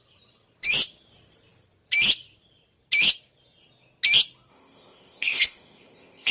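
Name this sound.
lovebird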